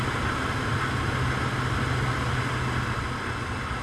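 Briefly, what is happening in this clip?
Skydiving jump plane's engine and propeller running steadily, heard inside the cabin: a loud low hum under an even wash of cabin noise.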